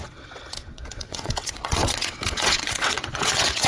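Clear plastic wrapping crinkling and tearing as a trading-card box is opened by hand, with cardboard rustling. A quick run of crackling noise builds after a second or so and is loudest in the second half.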